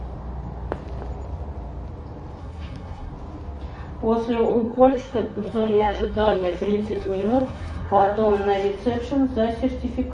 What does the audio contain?
Vaccination process sound in Russian Sputnik V covivak inoculation
пандемия эпидемия коронавирус ковид ковид19 ковидники вакцинация ковидиоты укол прививка антипрививочники
spuntik, coronovirus, pandemic